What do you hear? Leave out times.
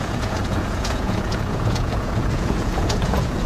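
Interior noise of a Land Rover Defender 90 with a 300Tdi four-cylinder turbo-diesel, driving along a rough lane.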